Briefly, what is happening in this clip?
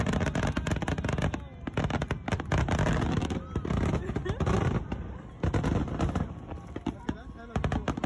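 Aerial fireworks display: a rapid, near-continuous barrage of bangs and crackling shell bursts, with spectators' voices in the crowd.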